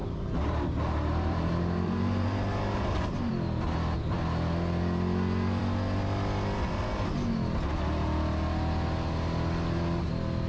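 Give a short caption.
Supercharged small-block V8 of a 1960 Corvette, heard from inside the cabin, launching hard and revving up through the gears of its manual gearbox, with a short drop in pitch at each shift and a high supercharger whine climbing with the revs.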